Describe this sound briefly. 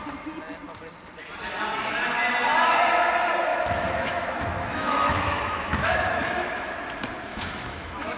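Basketball game in a large, echoing gym.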